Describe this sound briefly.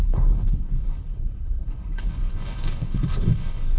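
Low, steady engine and tyre rumble inside a Maruti Suzuki Ciaz's cabin as it creeps along at low speed. Short car-horn honks cut in.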